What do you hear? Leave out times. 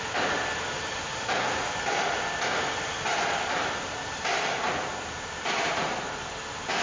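Footsteps of a person walking on a gritty asphalt road, each step a short scuffing impact at a walking pace, over a steady background hum.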